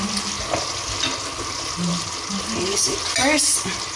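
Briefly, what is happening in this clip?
Food sizzling steadily in a pan on a gas stove.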